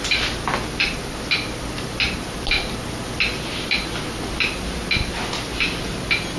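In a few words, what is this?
ticking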